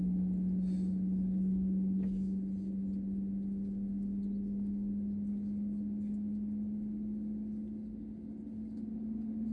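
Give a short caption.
Airbus A320neo's engines heard inside the cabin: a steady hum over a low rumble.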